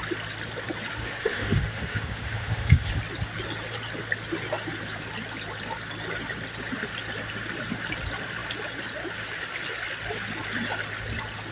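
Shallow river running over stones, a steady rushing and trickling of water, with a few low thumps about one and a half to two and a half seconds in.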